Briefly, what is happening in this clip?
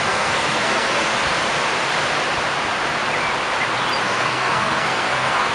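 Tree leaves rustling steadily in the wind, a continuous even hiss.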